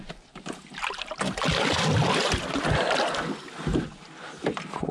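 Water splashing and sloshing as catfish in a mesh keep net are handled over the side of an aluminium boat. It is loudest for about a second and a half near the middle, with a few dull knocks.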